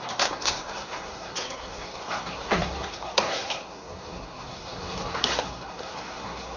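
Perforated metal spatula stirring noodles in a metal kadhai, clinking and scraping against the pan about half a dozen times, spaced irregularly, over a low steady background.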